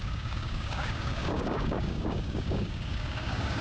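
Low, uneven rumble of wind buffeting the microphone, with a few short, louder sounds about halfway through.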